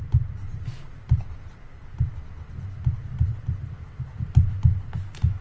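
A stylus writing on a pen tablet: light, irregular clicks and taps with soft low thuds as the pen strikes and moves across the surface.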